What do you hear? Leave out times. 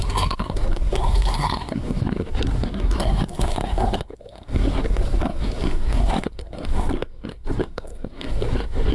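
Chewing and crunching a lump of Chinese loess clay close to a lavalier microphone held at the mouth: dense, irregular gritty crunches.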